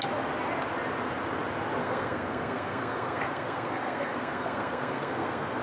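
Indistinct background voices and steady room noise in an indoor horse-show arena. One sharp click sounds just after the start.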